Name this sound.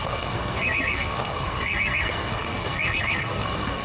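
bird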